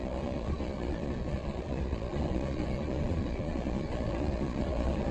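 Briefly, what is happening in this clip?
CN GE ES44AC diesel locomotive sounds its multi-tone air horn in two blasts over the low rumble of its engine.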